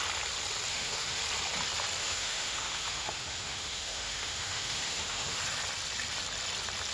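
Battered small crabs deep-frying in a wok of hot oil: a steady, loud sizzle, with a few faint clicks as a metal ladle turns them.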